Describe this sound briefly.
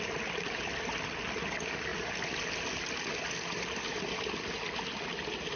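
Water trickling steadily in a shallow irrigation ditch, a constant fine splashing hiss.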